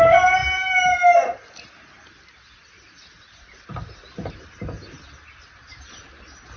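A rooster crowing, its long drawn-out final note ending about one and a half seconds in. Three soft knocks follow a couple of seconds later.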